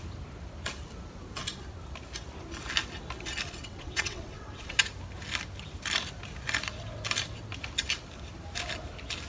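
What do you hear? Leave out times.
Grass being cut by hand with a sickle.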